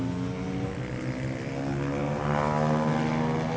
Soundscapes > Other
Supermoto Polish Championship - May 2025 - vol.1 - Racing Circuit "Slomczyn"
Recorded on TASCAM - DR-05X; Field recording on the Slomczyn racetrack near Warsaw, PL; Supermoto Championship;
supermoto, race, motorbikes, championship, racing, motorcycles, racetrack, bikes, high-speed